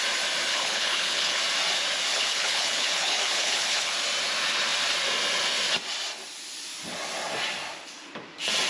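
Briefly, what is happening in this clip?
Plasma cutter hissing steadily as its torch cuts through the rusted steel floor pan.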